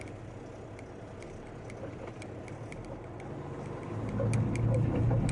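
Dump truck's diesel engine running, heard from inside the cab, getting louder and heavier about four seconds in. Light, fairly regular ticking runs over it.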